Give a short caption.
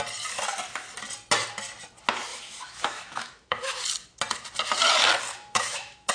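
Two steel ice cream roll spatulas working on a stainless-steel cold plate: a few separate clacks as they chop red dragon fruit.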